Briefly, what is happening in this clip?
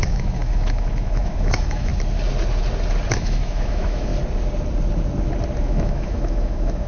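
Jeep Renegade driving on a dirt road: a loud, steady rumble of tyres and engine, with a few short sharp clicks scattered through it.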